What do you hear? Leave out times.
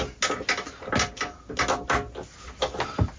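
Irregular clicks, knocks and light clatter from hands fitting battery cables and terminal lugs onto the batteries of a hand-truck power station.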